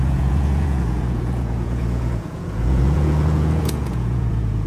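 Toyota Land Cruiser 80-series off-roader's engine running at low revs as it crawls past through mud. About halfway through the engine note drops away for a moment, then picks up again with a slight rise in revs. A single sharp click sounds about four seconds in.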